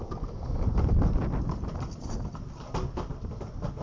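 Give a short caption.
Longboard wheels rolling on a concrete sidewalk, a continuous rumble broken by frequent sharp clicks and clacks.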